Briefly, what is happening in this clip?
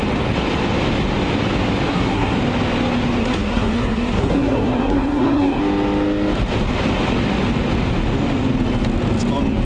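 Inline-six (M50B25TU) of a BMW 525i E34, heard from inside the cabin under way. The engine note climbs slowly through one long pull in gear.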